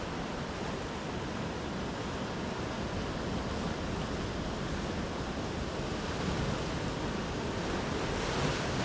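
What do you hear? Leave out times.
Ocean surf.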